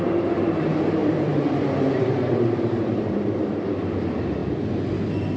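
Ezh3-series metro train (ЕЖ3РУ1) running into the station and slowing to a stop: the wheels rumble on the rails while the traction motors' whine falls steadily in pitch.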